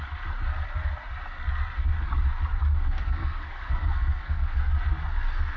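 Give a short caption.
Wind rumbling on the microphone over a steady rush of river water, with a few faint knocks.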